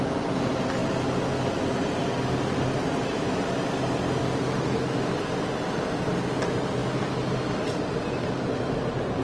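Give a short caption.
A steady machine hum with a low pitched drone that wavers slightly in pitch, and a few faint clicks.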